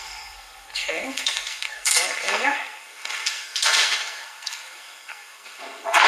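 A cooking utensil clinking and scraping in a pot as food is stirred: a few clicks, then three scraping strokes, the last near the end the loudest.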